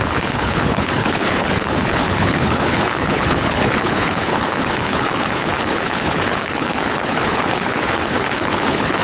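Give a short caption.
Heavy rain falling steadily: a dense, even hiss of countless drops pattering close by.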